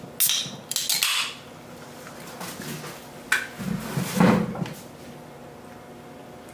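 A soda can cracked open with a sharp click and a short hiss about half a second in, followed by a few knocks and clatters of tableware around three and a half to four and a half seconds in.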